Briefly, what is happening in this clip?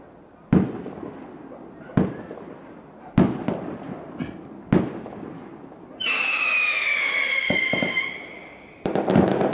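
A fireworks display: a string of sharp bangs from bursting shells.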